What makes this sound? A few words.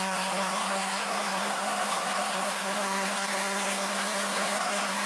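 motorcycle engine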